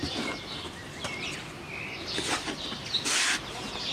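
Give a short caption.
Floured hands pressing and working small pieces of dough on a wooden board: soft taps, pats and brushing through flour.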